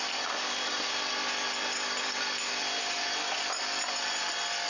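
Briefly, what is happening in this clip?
Automatic bottle filling, capping and labeling line running: a steady mechanical whine and hum of motors and conveyors.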